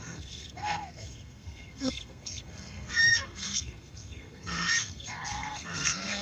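A flock of domestic geese honking, many short calls from several birds overlapping. The loudest honk comes about three seconds in, and a dense run of overlapping calls follows from about five seconds on.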